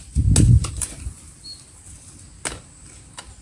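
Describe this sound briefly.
Sharp, irregular knocks and clicks of a knife cutting and tapping thin wooden sticks, about a dozen strikes.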